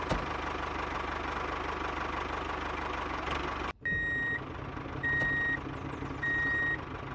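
A model mini tractor's motor runs with a steady whirring hum. About four seconds in, the sound breaks and three evenly spaced reversing beeps sound over the motor as it backs up, then the sound cuts off just before the end.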